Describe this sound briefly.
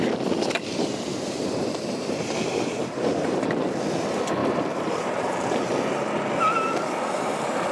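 Stunt scooter's hard plastic wheels rolling on asphalt, a steady rumble.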